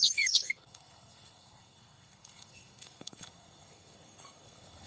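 Water-filled bird-shaped whistle blown into a high warbling trill with quick repeated dips in pitch, cutting off abruptly under a second in.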